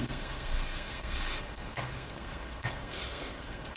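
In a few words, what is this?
computer keyboard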